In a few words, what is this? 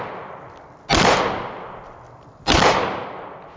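gunshot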